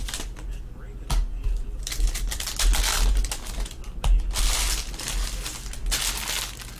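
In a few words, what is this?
foil wrapper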